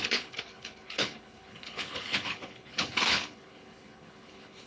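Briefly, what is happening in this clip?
Plastic clicks, snaps and knocks of a laser printer's covers and paper tray being handled and pushed shut, in irregular bursts.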